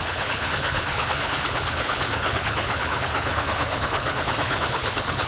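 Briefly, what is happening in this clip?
Norfolk & Western J-class 4-8-4 No. 611 steam locomotive blowing its chime whistle, several tones at once.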